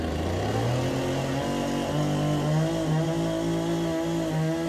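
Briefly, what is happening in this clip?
Chainsaw engine running at high speed.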